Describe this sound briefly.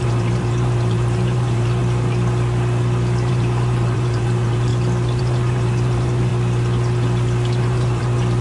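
Aquarium filter running: water trickling and bubbling steadily over a constant low hum.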